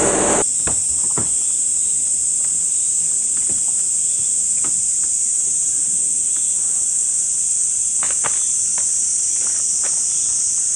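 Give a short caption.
Steady high-pitched chorus of insects in summer woodland.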